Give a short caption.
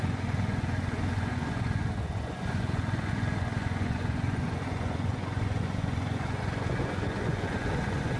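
Motorcycle engine running at road speed, a steady low drone with a haze of wind noise; the engine note drops and comes back up several times, as on and off the throttle through curves.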